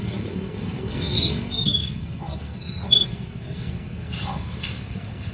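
Plasser & Theurer OBW-10s track maintenance vehicle's diesel engine running with a steady low rumble as it moves slowly away along the rails. A few short high chirps come about one and a half and three seconds in.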